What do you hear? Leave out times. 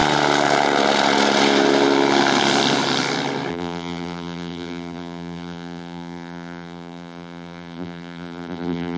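Evolution Trikes Revo weight-shift trike's Rotax engine and propeller running at power.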